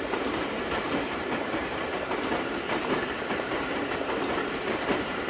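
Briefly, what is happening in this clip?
Seibu 40000 series commuter cars, hauled unpowered behind an electric locomotive, rolling past with a steady rumble of wheels on the rails and scattered clicks over the track.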